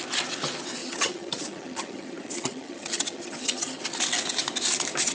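A stack of Donruss baseball trading cards being handled and shuffled by hand: a run of light clicks and flicks as the card edges slide and snap against each other, busier near the end.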